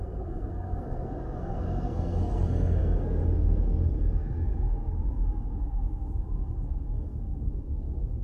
Utena, Lithuania, inside long pipe
Some building works. Long, about 50 m pipe lying at the side of a road. Drones and resonances recorded with a shotgun microphone inside the pipe.